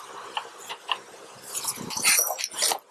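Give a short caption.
Metal parts of a motorcycle telescopic fork being handled.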